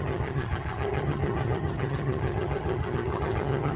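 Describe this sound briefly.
Outrigger boat's engine running steadily, with a rapid, even firing beat and a constant hum.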